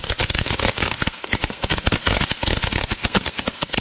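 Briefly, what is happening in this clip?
World Class Fireworks 'Go Girl Go' ground fountain burning.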